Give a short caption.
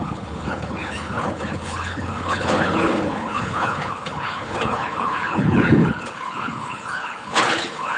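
Automated side-loader garbage truck's hydraulic arm tipping a wheeled polybin and lowering it back to the curb, with a diesel engine running under mechanical squealing.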